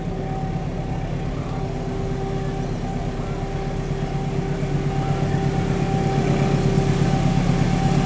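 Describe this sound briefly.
Diesel locomotive approaching under power, its engine drone growing steadily louder, with a steady whine over it.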